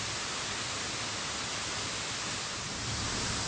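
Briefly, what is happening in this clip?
Momoo Falls, a waterfall with a 23-metre drop, giving a steady, dense rush of falling water. The level steps slightly up or down a few times.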